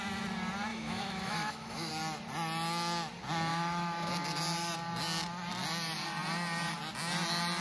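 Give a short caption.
Several youth motocross bikes racing past on the track, their engines revving up and down with overlapping rising and falling pitches as they power out of the corners.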